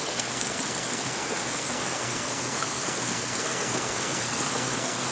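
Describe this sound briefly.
A small rocky stream rushing steadily through a narrow channel between boulders and spilling over small drops.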